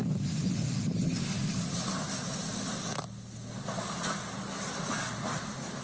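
Hurricane wind and heavy rain blowing hard across a phone's microphone, a steady rushing with low buffeting. About halfway through it cuts to another recording of the storm with a hissier wind-and-rain noise.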